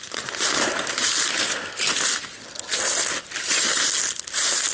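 Footsteps crunching through deep, dry fallen leaves at a walking pace, one rustling crunch after another.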